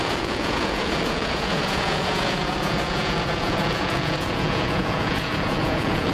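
Ballistic missile's rocket motor firing at liftoff: a loud, dense, continuous rushing roar with no break.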